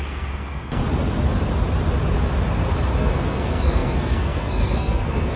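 Loud, uneven low outdoor rumble of wind and distant road traffic, which changes abruptly about half a second in, with a faint steady high tone above it.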